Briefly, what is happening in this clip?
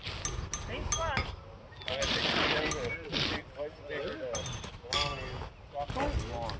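Steel pitching horseshoes clinking sharply against each other, with a brief metallic ring after each; several clinks.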